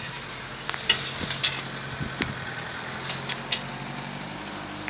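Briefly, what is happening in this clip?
Freight train rumbling past a level crossing, with scattered clicks and crackles.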